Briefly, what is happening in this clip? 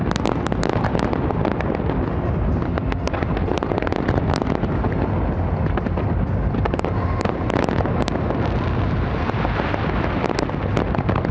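Large fireworks display at full barrage: a dense, continuous rumble of shell bursts with many sharp crackles.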